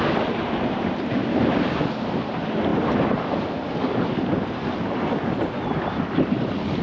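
Steady wind buffeting the microphone over the rush of water churned up by a moving boat's wake.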